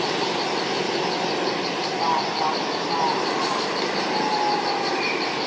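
Insect chirping high and steady in an even, rapid pulsing rhythm, over constant background noise.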